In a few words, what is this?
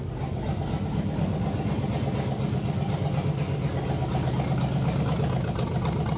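car engine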